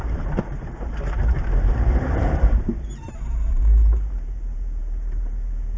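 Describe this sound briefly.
Jeep Wrangler running at crawling speed over a rough dirt trail, heard from inside the cab: a steady low engine rumble with scattered knocks and rattles as the Jeep rolls over bumps and ruts.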